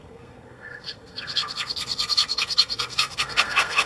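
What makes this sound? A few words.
brush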